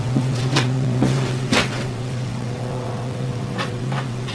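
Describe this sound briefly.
Short, irregular taps and scrapes of a painting tool dabbing oil paint onto a taut stretched canvas on an easel, over a low steady hum.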